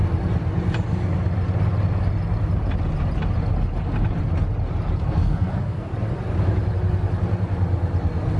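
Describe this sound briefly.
Diesel engine of a 1982 Mack R-Series truck running as it drives along, heard from inside the cab as a steady low drone.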